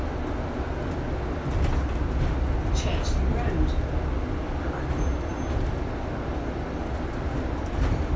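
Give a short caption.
Double-decker bus running along the road, heard from the upper deck: a steady low engine and road rumble.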